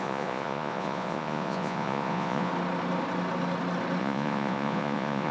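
Engine idling steadily, an even low hum with no change in speed.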